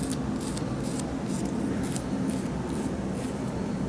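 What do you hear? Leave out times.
Emery board filing fingernails with its smoothing side.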